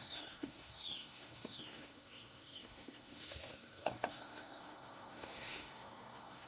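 Steady, high-pitched chorus of insects in the mangroves, shrilling without a break, with a few short knocks near the start and about three and a half seconds in.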